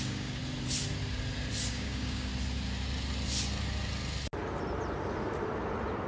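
Steady low hum of a large idling engine, with a short hiss about once a second. About two-thirds through it cuts off abruptly and gives way to an even outdoor noise.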